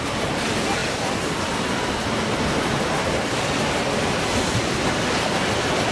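Rough sea waves breaking over shoreline rocks, a steady rushing wash of churning surf.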